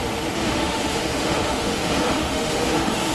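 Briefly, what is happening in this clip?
Butane blowtorch on a portable gas canister burning with a steady hiss, searing mackerel fillets.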